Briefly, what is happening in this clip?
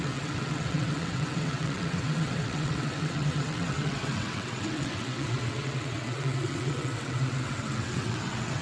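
Pieces of dough deep-frying in hot oil in a karahi, a steady sizzle, over a steady low hum.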